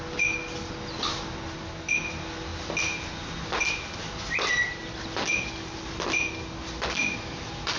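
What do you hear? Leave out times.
Footsteps of a color guard marching in step in dress shoes on concrete.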